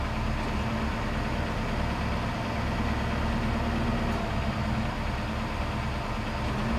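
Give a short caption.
Heavy wrecker's diesel engine running steadily under load as the overturned tanker is winched upright.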